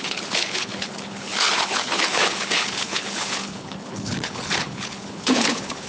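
Irregular crinkling, rustling and crunching of plastic packaging and rubbish being handled, densest in the middle, with a short sharp burst near the end.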